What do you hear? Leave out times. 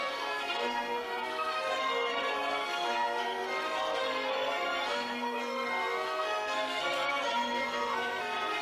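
Tower bells being change rung, heard from the ringing chamber below: a steady, even stream of bell strikes whose order shifts from row to row in weaving patterns.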